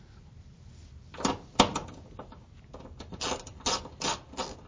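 A 3/8-inch socket ratchet loosening a hex nut on a range terminal block stud. There are a couple of sharp metal clicks about one and a half seconds in, then a run of quick ratchet clicks, two or three a second, from about three seconds on.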